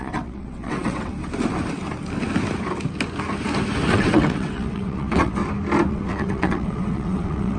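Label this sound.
backhoe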